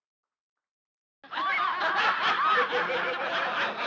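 Silence, then about a second and a half in a crowd of people laughing and chuckling starts suddenly and carries on, many voices overlapping.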